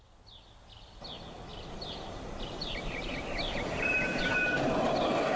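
Outdoor street ambience fading in from silence: small birds chirping repeatedly over a rising wash of traffic noise.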